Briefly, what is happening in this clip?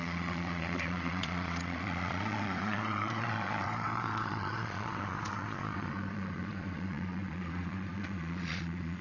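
4x4 SUV engine working under load as it climbs a steep, rocky off-road track, its pitch rising and falling with the throttle.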